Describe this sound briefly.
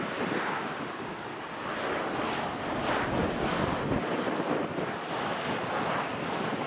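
Ryanair Boeing 737-800 airliner on final approach to land, its jet engines making a steady, loud rushing noise.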